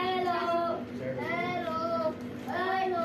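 A child singing a tune in long held notes, a few phrases in a row.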